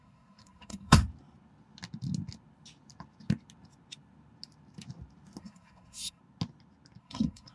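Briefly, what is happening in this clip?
Small plastic LEGO-compatible bricks and plates clicking and snapping as they are picked up and pressed onto a round base plate by hand: irregular sharp clicks and taps.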